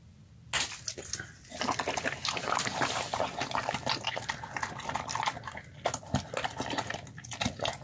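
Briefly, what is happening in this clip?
A bulldog-type dog eating soft cooked rice, chicken and lentils from a bowl.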